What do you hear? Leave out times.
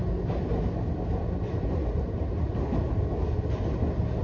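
Electric commuter train running along the track, heard from inside the carriage.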